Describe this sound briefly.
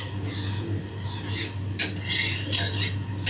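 A wire whisk stirring a thickening milk, cornflour and pineapple juice mixture in a metal pan, its wires scraping and knocking against the pan in a quick, even rhythm.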